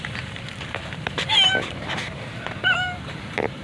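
A cat meowing twice, two short calls about a second and a half apart, with a few sharp clicks in between.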